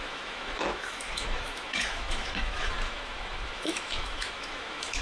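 Close-up eating sounds of people eating chicken biryani with their hands: squishy chewing and mouth noises, with a handful of sharp clicks and light knocks from fingers and plates.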